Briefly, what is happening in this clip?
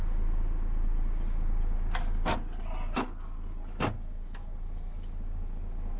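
Steady low hum inside a DAF XF106 truck cab.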